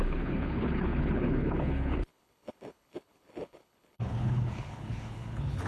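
Low rumbling noise with a few faint clicks, cut off dead about two seconds in; after about two seconds of total silence the rumble returns with a low steady hum.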